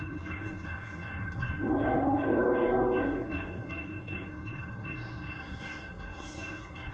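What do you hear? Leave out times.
Railroad crossing bell ringing steadily while an approaching Union Pacific freight locomotive sounds its horn.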